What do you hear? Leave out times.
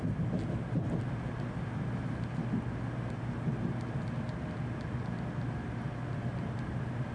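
Cabin noise inside a JR Central N700A Series Shinkansen car as it pulls into a station: a steady low rumble of wheels on rail and running gear, with a faint steady hum above it.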